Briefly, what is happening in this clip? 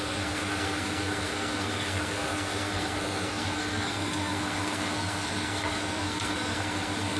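Oil sizzling steadily in a frying pan as masala-coated sea bream fries on a gas hob, over a steady low hum.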